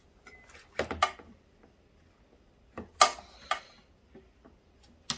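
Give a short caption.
Irregular clinks, clicks and knocks of pliers and cutters at work on a top-loading washing machine's motor, metal base plate and wiring as it is dismantled for scrap.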